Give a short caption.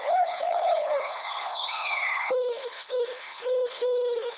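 A run of different animal sounds cut one after another: a short low growl first.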